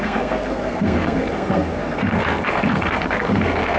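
A drum beating a slow, steady rhythm of deep thumps, about one a second, over a crowd's voices.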